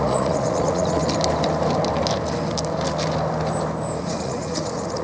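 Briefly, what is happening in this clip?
A flock of small birds calling as it flies overhead: scattered short high clicks and chirps, with brief runs of rapid ticking, over a steady low rumble of background noise.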